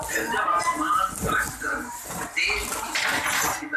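Indistinct voices: short, bending vocal sounds with no clear words.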